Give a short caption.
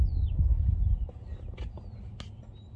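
Birds chirping, repeated short hooked calls throughout.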